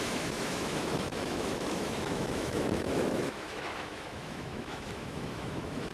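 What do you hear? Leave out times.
Wind buffeting the microphone over the wash of waves around a small racing sailboat at sea.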